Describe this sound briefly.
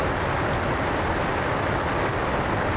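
Steady rushing of stream water, an even hiss with no distinct events.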